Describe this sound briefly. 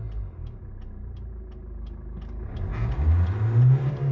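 Hyundai Tucson ix engine free-revving in Park.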